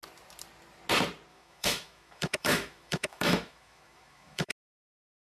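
A series of about ten sharp clicks and taps at irregular spacing, starting about a second in and ending around four and a half seconds in, with a quick double click near the end.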